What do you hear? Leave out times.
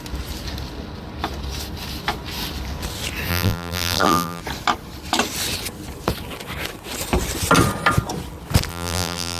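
Metal hand tools working on bolts: irregular clicks and clinks, some with a brief metallic ring.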